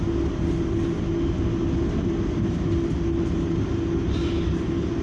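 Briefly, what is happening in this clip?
Interior running noise of an Auckland AM-class electric multiple unit heard from inside the passenger car: a steady hum tone over a low rumble.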